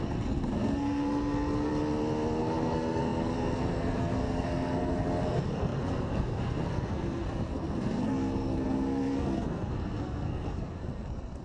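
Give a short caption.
KTM 300 two-stroke dirt bike engine under way.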